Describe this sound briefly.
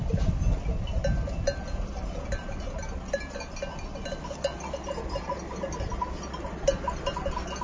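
Bells on a grazing flock of sheep, many small clinks and tinkles overlapping without pause.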